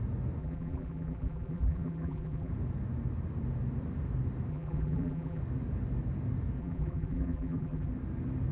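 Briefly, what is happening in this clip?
Car driving on the road: a steady low rumble of road and engine noise with a faint hum.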